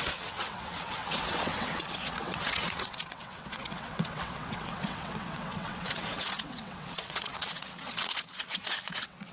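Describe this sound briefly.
Flour poured into a stainless-steel bowl.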